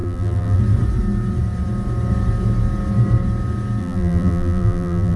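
John Deere skid steer's diesel engine running steadily, heard from inside the cab, with a steady whine over its low drone as the machine pushes snow with its bucket.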